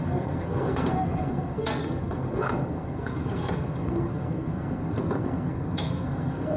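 A metal spoon stirring beef, tomatoes and spices in an aluminium pressure-cooker pot, clinking sharply against the pot about five times over a steady sizzle from the cooking masala.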